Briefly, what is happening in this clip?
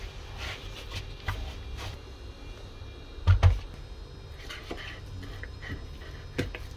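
Hands kneading a sticky bread-roll dough in a plastic bowl.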